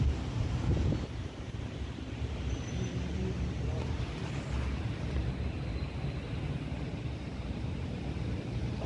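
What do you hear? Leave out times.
Wind buffeting the microphone: a steady low rumble.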